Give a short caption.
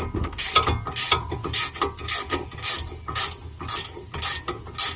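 Ratchet wrench clicking in quick runs as an 18 mm socket backs out the front brake caliper bracket bolts.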